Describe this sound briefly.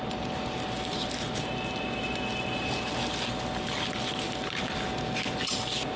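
Kitchen knife cutting through a raw fish fillet on a plastic cutting board, with scattered sharp knocks and scrapes as the blade meets the board. A steady hum sits underneath.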